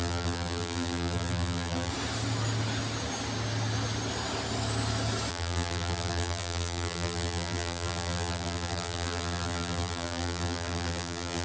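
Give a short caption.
Wright Eclipse SchoolRun bus driving along, heard from its back seats.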